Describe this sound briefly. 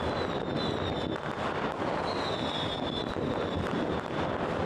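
New Year's Eve fireworks going off all around the city: a dense, continuous crackle of bangs and firecrackers near and far.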